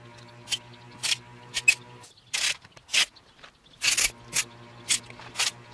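Sharp clicks and knocks, one or two a second, as an extension-cord plug is handled and fitted to an electric lawnmower's power lead, over a faint hum that comes and goes.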